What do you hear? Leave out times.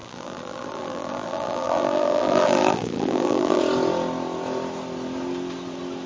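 A motor vehicle driving past.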